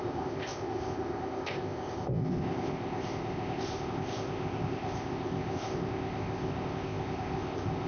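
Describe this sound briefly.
Room ambience.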